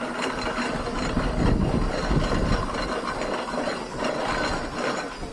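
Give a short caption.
General-purpose steam traction engine running past at slow speed, its steam engine and gearing working steadily with a hiss of steam.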